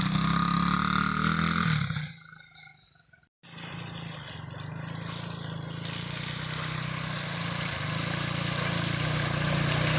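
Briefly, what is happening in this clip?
Honda CRF50 dirt bike's small single-cylinder four-stroke engine revving up and down as it rides.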